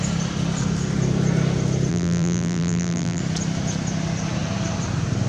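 Steady low hum of a running engine, with short high chirps scattered through it.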